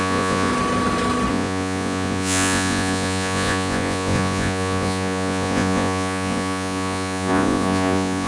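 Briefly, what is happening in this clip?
Horizontal hydraulic baler running: a steady mechanical hum from its hydraulic power unit.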